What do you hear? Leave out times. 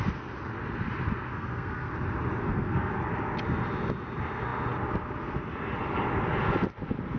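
Twin jet engines of a Boeing 737 airliner running at low approach power as it passes close on final approach with gear down, mixed with gusty wind buffeting the microphone.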